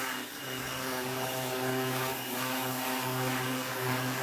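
Ryobi 1600 PSI electric pressure washer running steadily: the motor and pump hum under the hiss of water spraying from the wand.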